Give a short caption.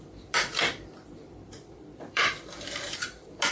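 Blended frozen fruit being scooped out of a blender jug into a glass bowl, with a utensil knocking and scraping against the jug and bowl.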